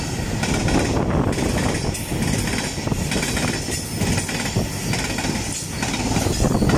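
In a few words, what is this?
freight train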